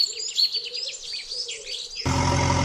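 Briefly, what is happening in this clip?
A steady idling engine hum.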